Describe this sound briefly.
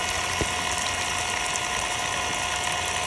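Ryobi cordless impact driver's electric motor running steadily under a hiss of water spray, the tool still working with its uncovered battery soaked.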